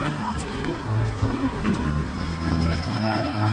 Kuželov, wind mill, hornacke slavnosti
traditional folklor feast at Kuzelov, happening every july. local people from several villages around singing and dancing.
24 July 2011, ~20:00